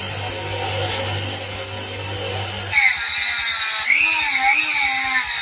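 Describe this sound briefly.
Bench grinder running with a wire wheel scouring an old gun part: a steady motor hum under a harsh hiss of wire on metal.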